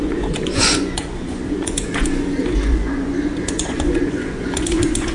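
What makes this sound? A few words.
keyboard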